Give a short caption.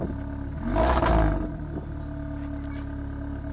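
R53 Mini Cooper S supercharged 1.6-litre four-cylinder with no catalytic converter and no mid-resonator, idling and blipped in short revs.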